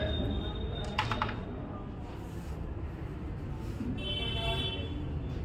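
Carrom shot: three quick, sharp clicks about a second in as the flicked striker hits a coin and knocks across the board, over a murmur of voices.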